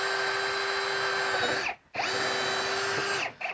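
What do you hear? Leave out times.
Ryobi cordless drill running in three bursts as it bores holes at the back of a toilet seat.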